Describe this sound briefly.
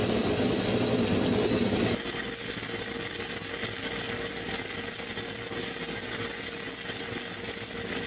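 Stick (shielded metal arc) welding arc burning a 1/8-inch Hobart hard-surfacing electrode on DC electrode negative while laying a hardfacing bead: a steady high hiss.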